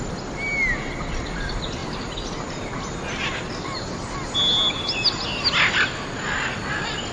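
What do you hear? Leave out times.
Several songbirds calling: short downward-slurred whistled notes, quick chirps and brief trills scattered throughout, over a steady background hiss of outdoor ambience.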